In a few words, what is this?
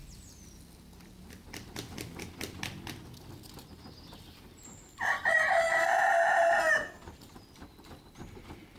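rooster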